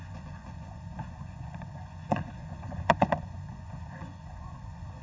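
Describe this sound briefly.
Steady low hum and background noise from a computer setup's microphone, with a few sharp clicks or knocks.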